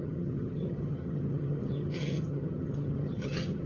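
A person blowing hard through a pierced raw egg, forcing the white and yolk out of the hole into a glass bowl: a steady muffled blowing with two short sputtering spurts, one about halfway through and one near the end.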